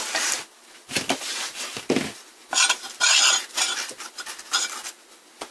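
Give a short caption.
Hand tools and the metal inverter housing being handled during bench disassembly.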